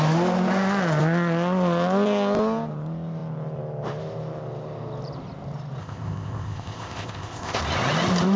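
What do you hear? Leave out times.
Rally car engines at high revs on a loose gravel stage, one car after another, their pitch rising and falling with the throttle as the cars slide through corners.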